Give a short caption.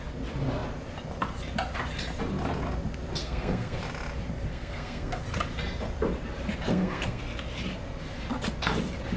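Irregular metal clinks, knocks and scrapes of a tool and the breads against the metal floor of a bread oven as puffed balloon bread is turned and shifted, over a steady low hum.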